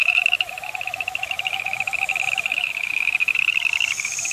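Frogs calling in chorus: a high, rapid trill throughout, with a lower pulsing call beneath that fades out about three seconds in.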